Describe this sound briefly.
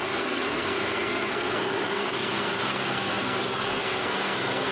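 Cat 637 twin-engine scraper's diesel engines running under load as it loads dirt in the cut, a loud, steady heavy-engine drone.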